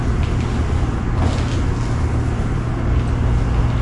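Steady low rumble with a faint hiss, unchanging throughout, with no distinct knocks or footfalls standing out.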